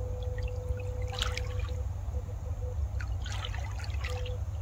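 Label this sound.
lapping water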